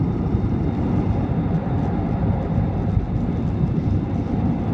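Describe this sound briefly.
Cabin noise inside an Airbus airliner on takeoff: the jet engines' steady roar at takeoff thrust.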